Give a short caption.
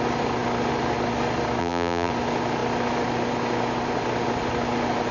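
A steady, unchanging machine hum with a constant low drone.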